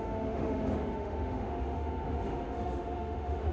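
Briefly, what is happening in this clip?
Cabin running sound of a Yokohama Blue Line 3000A subway train with Mitsubishi GTO-VVVF inverter drive: steady wheel-and-rail rumble under inverter whine as the train slows into a station.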